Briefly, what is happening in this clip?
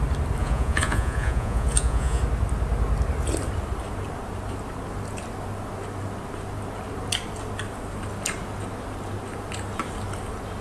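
A person chewing and eating noodle soup close to the microphone, with sharp clicks of a metal spoon and fork against a plastic bowl.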